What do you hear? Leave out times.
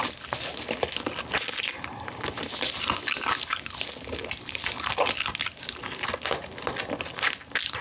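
Close-miked eating: wet chewing, lip smacks and bites into sauced roasted chicken wings, heard as many small sticky clicks and crackles throughout.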